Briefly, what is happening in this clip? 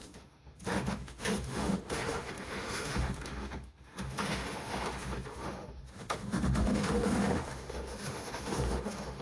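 Close, loud crunching and crackling of freezer frost.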